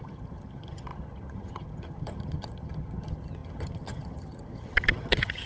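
Low, steady rumble of water and wind around a fishing kayak, with faint scattered ticks and a few sharp clicks about four and a half seconds in as the angler handles his rod and lure.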